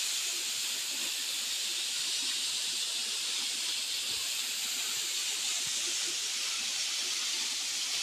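Gostilje waterfall: water pouring down a mossy rock face and splashing into its pool, a steady even rush.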